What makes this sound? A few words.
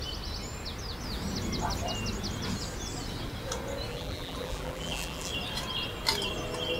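birds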